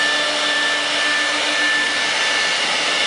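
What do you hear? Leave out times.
Twin 4.5 kW HSD electric spindles of a CNC router running at speed while machining hinge recesses in wooden doors.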